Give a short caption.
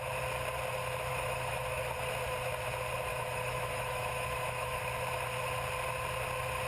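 Honda CBR1000RR Fireblade's inline-four engine running at a steady cruise, its pitch holding almost constant. Wind and road noise rush over the camera beside the front wheel.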